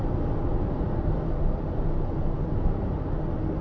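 Steady in-cabin driving noise from a Mazda 323F at motorway speed: a constant low rumble of tyres and wind, with a faint steady engine drone underneath.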